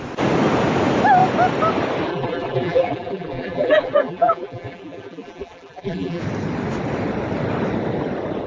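Ocean surf washing on the beach with wind, and gulls calling: a few short cries about a second in and again around four seconds. After a cut near six seconds only the steady surf remains.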